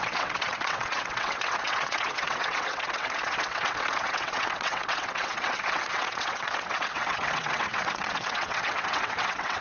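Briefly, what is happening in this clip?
A crowd applauding, a steady sustained patter of many hands clapping.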